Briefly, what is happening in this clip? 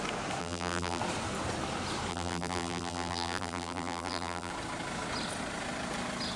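City street traffic: a steady rumble of engines and road noise from passing and idling vehicles.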